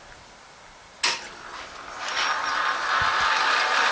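A sharp click, then a metal lathe's motor and chuck spin up over about a second and settle into a steady running hum with a thin high whine.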